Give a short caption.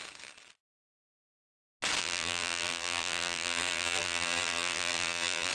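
Flux-core MIG welding arc from a Hobart Handler 120 crackling as a bead is laid.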